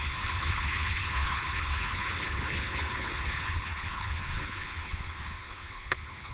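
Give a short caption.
Wind rushing and buffeting over the camera's microphone while descending under an open parachute.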